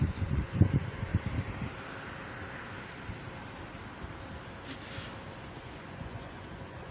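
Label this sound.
car engine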